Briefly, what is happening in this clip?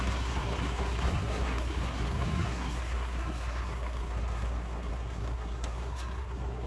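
Sonalika 60 tractor's diesel engine running steadily under load, pulling a disc attachment that cuts through the soil.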